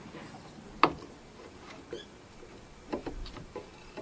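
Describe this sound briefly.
Scattered light clicks and knocks as a small aluminium oil cooler is handled and held against the front of a car with its bumper off.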